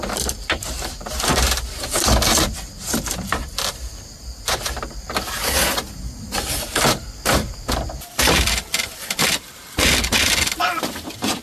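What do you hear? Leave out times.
Irregular clicks, knocks and rustling of objects being handled.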